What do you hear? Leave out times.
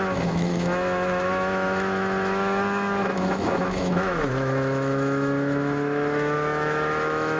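Competition car's engine heard from inside the cabin, running hard under acceleration.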